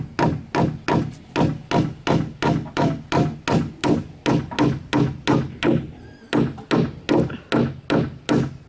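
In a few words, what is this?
hatchet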